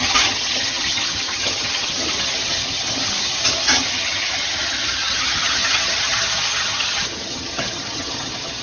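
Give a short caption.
Food frying in hot oil in a pan.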